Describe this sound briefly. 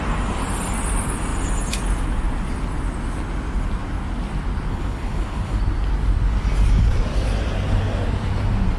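Outdoor city ambience: road traffic running steadily in the background, with a constant low hum and a few swells as vehicles go by.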